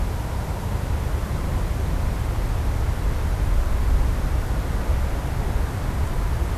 Soundscapes > Nature
250418 23h07 Gergueil field ORTF
Subject : From a field in Gergueil, pointing towards Poisot. At night recording though I was in the recording direction grabbing a mic, I did trim start/end so I should be far away Date YMD : 2025 04 18 23h07 Location : Right next to the football field Gergueil France. Hardware : Tascam FR-AV2, Rode NT5 in a ORTF configuration with WS8 windshield Weather : Night time, little to no wind. Processing : Trimmed and Normalized in Audacity.
Friday, Nature, spring